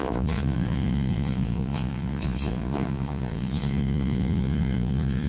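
Steady low drone of a motor vehicle engine running close by. A few sharp clicks and knocks sound right at the start and again around the middle.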